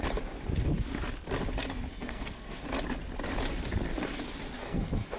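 Mountain bike riding over a rough dirt trail: tyres rumbling over the ground with frequent knocks and rattles from the bike over bumps, and wind buffeting the microphone.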